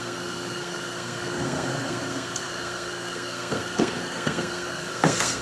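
Steady background hum, then a few knocks and scrapes from about three and a half seconds in, loudest near the end, as a kayak's mounting board is pulled off the side rail and set down on the hull.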